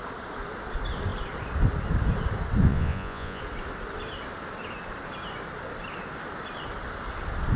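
Outdoor creekside ambience: a steady hiss with scattered faint high chirps, and low rumbles on the microphone about two to three seconds in and again near the end.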